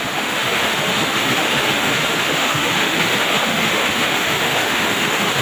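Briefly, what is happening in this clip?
Shallow rocky river rushing over boulders in white-water rapids: a steady, even rush of water.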